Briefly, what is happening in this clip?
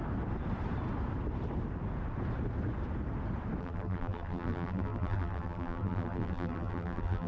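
Steady low rumble of a car driving along a city street, road and tyre noise with a constant wash of traffic.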